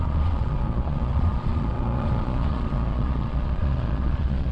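Center-console boat running at speed over open water: the engine runs steadily with a faint steady whine, under the rush of spray off the hull and wind buffeting the microphone.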